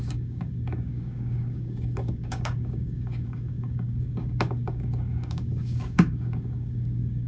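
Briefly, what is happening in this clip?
Scattered small clicks and crinkles from hands handling blind box toy packaging.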